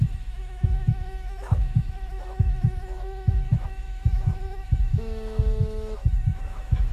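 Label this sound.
heartbeat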